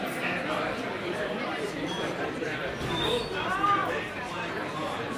neoscenes: Royal Exchange on Sunday